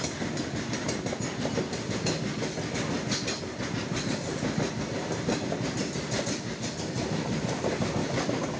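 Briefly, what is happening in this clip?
A freight train's wagons rolling past at speed, very close. The steady rumble of the wagons is broken by a rapid clatter of wheels on the rails.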